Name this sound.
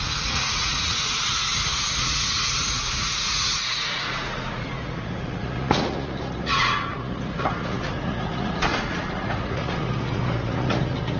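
circular saw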